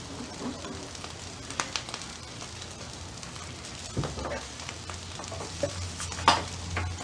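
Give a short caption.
Pre-cooked rice sizzling steadily in olive oil on a flat-top griddle. A few brief knocks sound over it.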